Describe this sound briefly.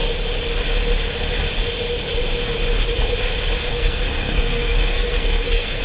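Motorcycle cruising at steady motorway speed: a constant engine tone under heavy wind rush and low buffeting on the microphone.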